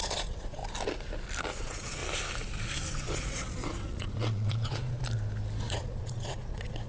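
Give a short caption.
Close-up crunching and chewing of sea salt potato chips.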